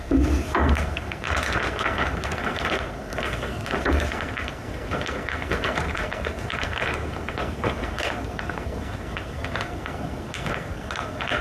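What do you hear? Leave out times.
Plastic gallon zip-top bag crinkling and rustling in quick, irregular crackles as a painted canvas is worked into it by hand.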